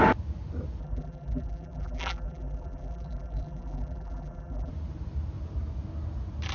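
A passing intermodal freight train's rumble cuts off abruptly under half a second in, leaving a low steady rumble. A camera shutter clicks twice, about four and a half seconds apart.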